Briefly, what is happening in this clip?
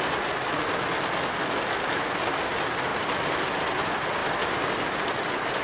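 Heavy rain falling steadily on a car, heard from inside the car as an even, unbroken hiss.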